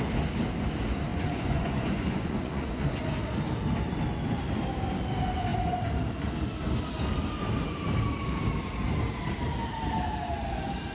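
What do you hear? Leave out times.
New York City Subway R160 trains running.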